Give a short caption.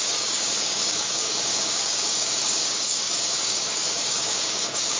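Binks Model 7 siphon-cup spray gun with a 1.8 mm fluid tip spraying single-stage acrylic urethane paint at about 25 psi: a loud, steady hiss of air and atomized paint.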